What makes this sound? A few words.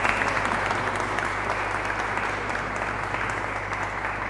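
applause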